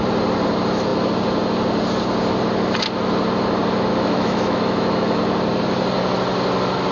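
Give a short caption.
Ship's engine-room machinery running, a steady drone with a constant low hum.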